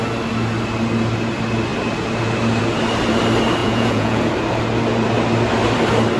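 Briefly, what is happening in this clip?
New York City subway train running through the station.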